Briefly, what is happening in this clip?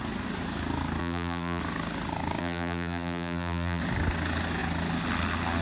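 Air-ambulance helicopter's rotor and turbine engine running steadily on the helipad.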